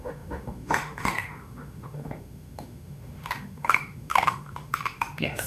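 Dog sniffing in short bursts at small metal tins on a mat, the sniffs coming closer together near the end.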